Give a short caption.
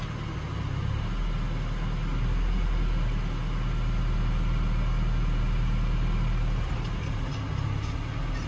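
Telehandler's diesel engine heard from inside the cab, its note rising and falling as the loader's hydraulics work a bale-splitting grab on a wrapped haylage bale.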